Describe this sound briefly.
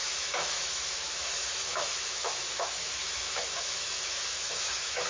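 Seasoned chicken pieces sizzling in a steel pot on the stove while a wooden spoon stirs them, the spoon knocking against the pot a few times.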